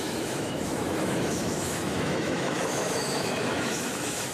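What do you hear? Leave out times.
CSX double-stack intermodal train's loaded well cars rolling past close by: a loud, steady rumble and rattle of steel wheels on the rails, with a few brief high-pitched wheel squeals and some clacks over the rail joints.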